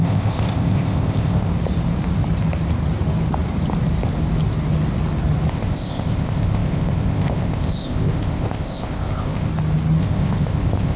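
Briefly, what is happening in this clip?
Heavy rain falling on palm fronds and leaves: a steady hiss with many scattered drop taps.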